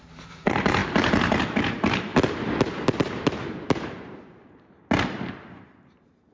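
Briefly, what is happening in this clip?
A 1.2-inch, 60-shot consumer firework cake firing.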